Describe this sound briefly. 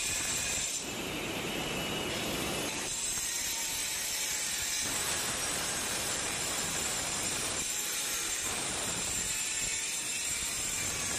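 Handheld electric tile cutter with a diamond blade running and cutting through ceramic tile, a loud steady whine over gritty cutting noise. The sound changes abruptly several times as cuts start and stop.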